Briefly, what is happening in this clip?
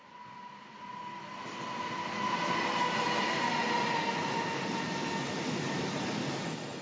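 Freight train of cement tank wagons, hauled by an electric locomotive, approaching and rolling past at speed.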